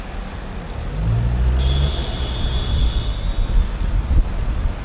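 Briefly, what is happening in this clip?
Car driving through city traffic.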